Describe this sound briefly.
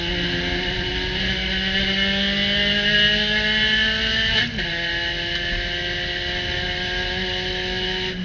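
Spec Racer Ford Gen3's Ford 1.6-litre four-cylinder engine under full throttle, heard from the cockpit.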